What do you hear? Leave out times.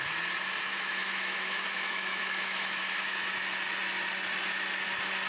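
Maharaja Whiteline Powerclick+ 750-watt mixer grinder grinding whole dried turmeric in its small stainless-steel dry-spice jar.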